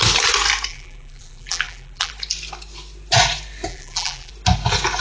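Kitchen handling noise: a rustling burst at the start, a few light clicks in the middle, and more rustling near the end as a fleece sleeve brushes close against the microphone.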